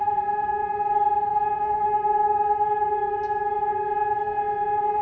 communication space skolska 28, air raid
air raid sounds every first wednesday in a month